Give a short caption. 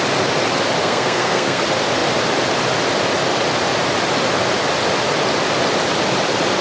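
Fast river water rushing, a steady loud rush with no let-up, broken by three brief drop-outs where the recording cuts.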